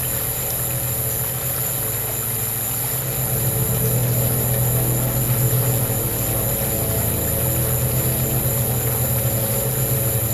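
A steady low droning hum with a fast flutter in it, swelling a little about three and a half seconds in, with a thin high whine held above it.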